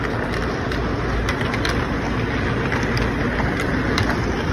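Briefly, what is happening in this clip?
Electric model train running on its track.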